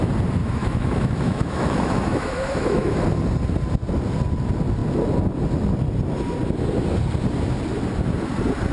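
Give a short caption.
Wind buffeting a microphone on a moving bicycle, a loud, unsteady rumble, with road traffic going by.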